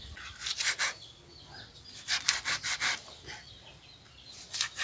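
Kitchen knife cutting through a slaughtered chicken carcass, short sawing and scraping strokes in three bursts.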